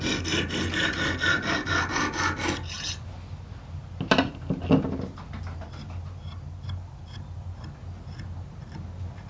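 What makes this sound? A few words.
knife sharpener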